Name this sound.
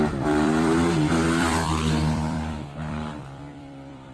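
motocross bike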